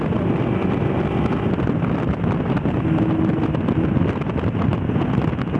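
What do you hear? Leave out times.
Caterham Seven's engine driving along.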